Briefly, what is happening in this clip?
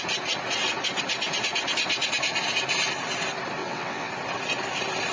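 Wood lathe spinning a wooden sofa leg while a hand-held chisel cuts into it: a scraping hiss that swells and drops back as the tool is pressed to the wood and eased off.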